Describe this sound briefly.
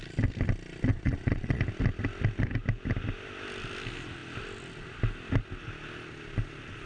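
Dirt bike engine running while riding a rough dirt trail, with dense rattling knocks as the bike jolts over bumps.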